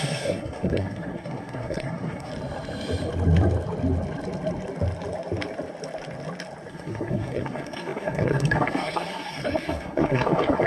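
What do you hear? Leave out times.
Scuba diver breathing through a regulator underwater.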